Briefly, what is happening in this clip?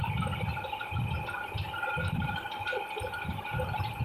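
Spoon stirring and scraping thick chicken masala in a steel kadhai.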